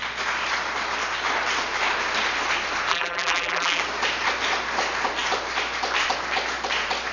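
Congregation applauding, many hands clapping at once, starting suddenly and beginning to thin to more separate claps near the end.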